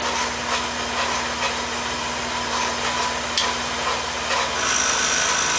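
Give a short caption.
Grizzly mill-drill running a roughing end mill that cuts pockets into a metal exhaust-manifold spacer plate: a steady motor and gear whine with cutting noise.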